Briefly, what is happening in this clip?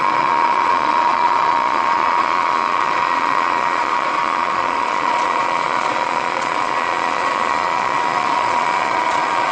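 HDPE pipe extrusion line running: a steady drone of factory machinery with a constant high whine over it.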